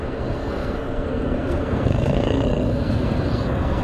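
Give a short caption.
Motorcycle engines running in a dense group ride, a steady low rumble throughout.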